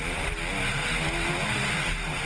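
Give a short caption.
Honda CRF150R's four-stroke single-cylinder engine revving hard under race throttle, its pitch climbing in sweep after sweep as it shifts up.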